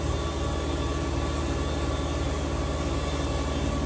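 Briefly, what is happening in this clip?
Kubota BX2380 sub-compact tractor's three-cylinder diesel engine running steadily under load, driving a front-mounted Kubota BX2816 two-stage snowblower that is throwing snow.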